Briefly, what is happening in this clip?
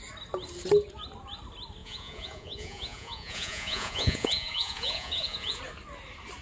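A bird repeating fast, high chirping trills in runs.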